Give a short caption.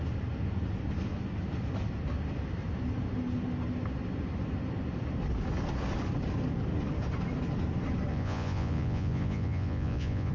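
Airliner cabin noise during the landing: a steady low rumble on short final.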